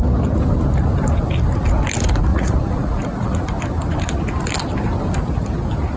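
Calico cat chewing dry kibble, with faint crunches every second or two.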